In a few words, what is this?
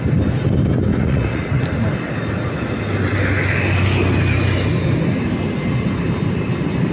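traffic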